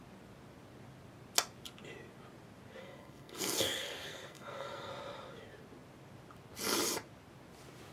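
A man's breathing: a sharp click about one and a half seconds in, then a long, noisy exhale around three and a half seconds in, and two short, sharp breaths near the end.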